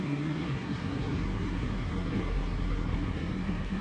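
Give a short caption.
John Deere 4052R compact tractor's diesel engine running steadily under load, driving a front-mounted Pronovost PXPL-80 snowblower.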